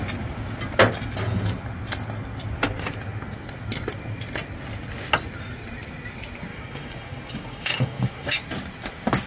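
Scattered sharp clinks and taps of metal and glass tableware, with the two loudest clinks close together about eight seconds in.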